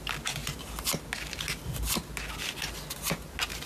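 Tarot-style picture cards being drawn from a deck and laid face up on a cloth, making a dozen or so light, irregular card snaps and flicks.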